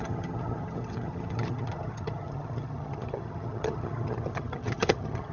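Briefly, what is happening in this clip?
A steady low hum runs throughout, under scattered light clicks and small rattles as the camper's outside-shower compartment and its plastic hatch are handled and shut.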